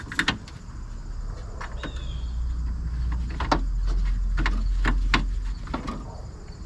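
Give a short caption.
Irregular clicks, clanks and rattles of power window regulator parts being handled and knocking against the sheet metal inside a bare car door shell.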